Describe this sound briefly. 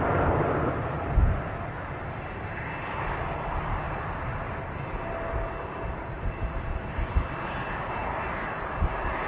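Jet engine roar from a Boeing 777F freighter's two GE90 turbofans at takeoff thrust, steady and loud, as it rolls down the runway and lifts off into the climb. An uneven low rumble runs underneath, and a thin high whine sits over the roar.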